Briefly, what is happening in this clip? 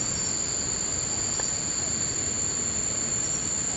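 Steady high-pitched insect trill, holding one unbroken pitch with a fainter lower tone beneath it, over a low hiss.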